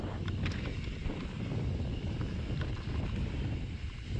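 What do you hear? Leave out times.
Wind buffeting the action camera's microphone while a Pyga Hyrax mountain bike rolls fast down a dry dirt singletrack. Tyre noise on the dirt runs under it, with frequent short rattles and knocks from the bike.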